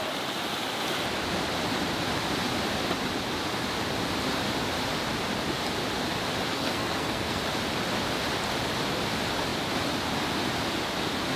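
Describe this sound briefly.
Steady rushing of a fast, flooded river.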